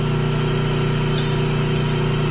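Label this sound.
lathe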